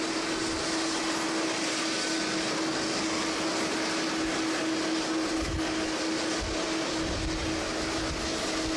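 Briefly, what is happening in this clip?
Jet engine noise from an ANA Boeing 787 airliner rolling out after touchdown.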